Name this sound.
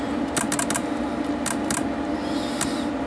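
hum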